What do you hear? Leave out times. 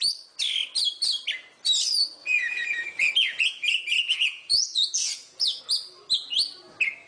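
Oriental magpie robin singing: a fast, varied string of whistled phrases and chirps, many sliding up or down in pitch, going on with only brief gaps.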